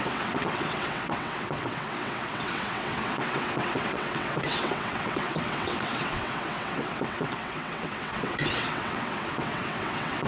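A fork stirring a moist patty mixture of chopped malunggay leaves and egg in a bowl: irregular clinks and scrapes of the fork against the bowl. A few longer scrapes come about four and a half and eight and a half seconds in, over a steady background hiss.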